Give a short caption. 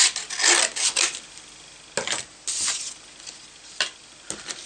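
Cardstock being handled and trimmed down, a series of short rubbing and scraping cuts and rustles.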